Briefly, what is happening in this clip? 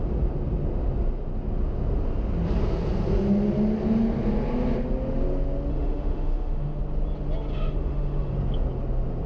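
A car driving at speed, with a heavy steady rumble of road and wind noise.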